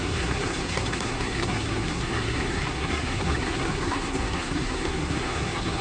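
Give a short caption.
Hot oil sizzling and bubbling steadily in a large iron kadai as batter-coated chicken pieces deep-fry.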